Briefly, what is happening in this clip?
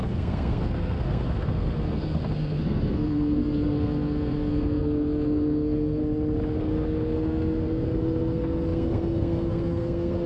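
Wind blasting over the action camera's microphone, over the running inline-three engine of a Triumph Daytona 675R with a Yoshimura Alpha full exhaust. The engine note climbs slowly as the bike pulls, and steps down in pitch at a few gear changes.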